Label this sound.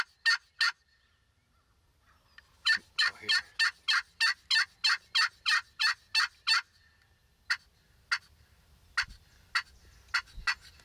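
turkey call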